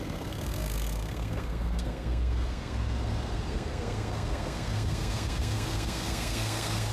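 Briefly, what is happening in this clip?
City street traffic.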